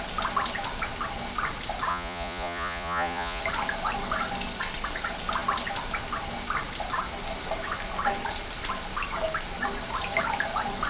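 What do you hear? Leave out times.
Sewage water running through pipes: a steady rushing flow laced with many quick bubbling blips.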